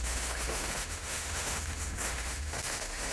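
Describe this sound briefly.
A sheet of aluminium foil being handled and crinkled.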